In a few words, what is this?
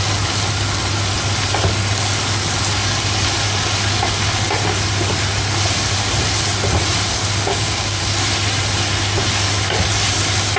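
frying vegetables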